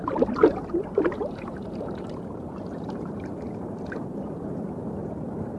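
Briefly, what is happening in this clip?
Water rushing and gurgling steadily.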